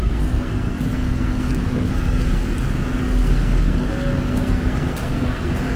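Street traffic: motor vehicle engines running, with a steady low engine hum and a constant rumble.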